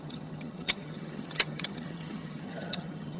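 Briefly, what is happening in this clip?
A few sharp clicks and smaller ticks from a spinning reel being handled.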